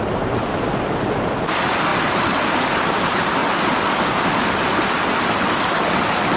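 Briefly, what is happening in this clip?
Shallow creek running over rocks.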